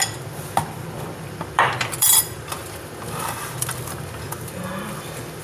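A metal spoon clinking and scraping against a ceramic bowl as frying flour is tipped out onto a metal tray: a few sharp clinks, the loudest about two seconds in. Softer rustling of plastic wrap being handled follows.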